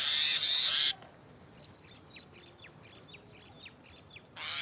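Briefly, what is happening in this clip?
A flock of house crows calling.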